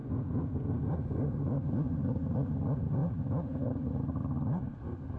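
Stand-up jet ski engine running close by under varying throttle, its pitch rising and falling, over the rush of water.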